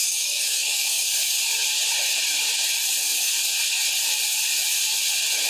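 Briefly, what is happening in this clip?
Sawmill band saw blade cutting lengthwise through a large log: a steady hiss of the blade in the wood as it throws out sawdust, unbroken throughout.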